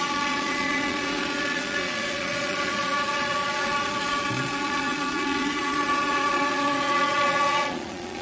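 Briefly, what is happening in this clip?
Automatic tool-change CNC wood router running with a steady, high, many-toned machine whine.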